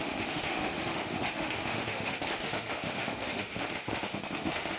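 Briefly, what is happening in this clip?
A string of firecrackers bursting in a long, rapid, continuous crackle.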